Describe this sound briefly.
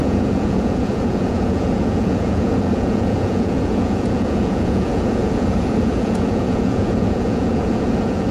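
Steady rumble of a vehicle's engine idling, heard from inside its cab, with no change in level throughout.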